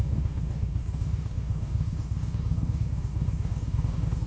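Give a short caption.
A vehicle engine running steadily under way.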